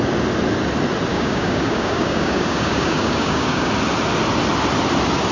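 Ocean surf breaking and washing up the beach, a steady rushing.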